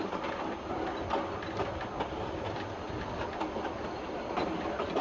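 Metre-gauge train coach rolling slowly over station-yard track and points: a steady rumble of wheels on rail with a few irregular clicks and knocks as the wheels cross rail joints, loudest near the end.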